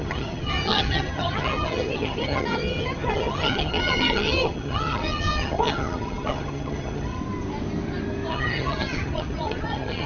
Parc de la Villette, Avenue Jean Jaurès, Paris, France - Parc de la Villette 1
recorded w/ Zoom H4n
2 August 2014